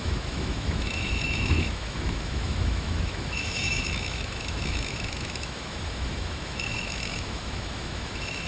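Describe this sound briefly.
Fly reel's click drag buzzing in about ten short bursts as line runs through it while a hooked fish is fought on a fly rod, over a steady low rumble of wind on the microphone.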